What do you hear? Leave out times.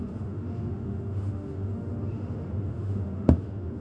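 Bread dough being kneaded by hand on a floured countertop.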